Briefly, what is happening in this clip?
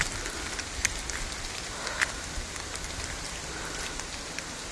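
Steady rain falling on rainforest foliage and leaf litter, with many scattered sharp ticks of individual drops.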